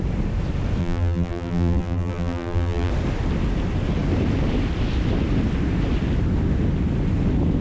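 Wind buffeting the microphone over the steady rush of lake water along the hull of a sailboat moving under sail.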